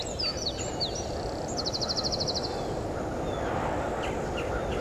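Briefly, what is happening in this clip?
Birds chirping and calling.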